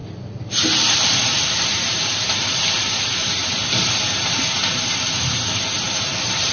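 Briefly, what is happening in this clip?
Chopped onion hitting hot oil in a kadai.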